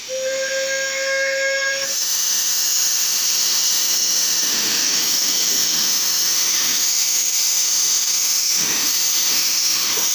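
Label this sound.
steam locomotive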